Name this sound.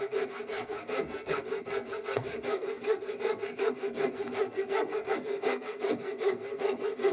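hand saw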